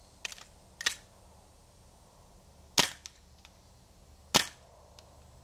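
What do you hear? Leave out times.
Gas blowback airsoft gun, fed from a gas magazine, firing single shots on semi-auto.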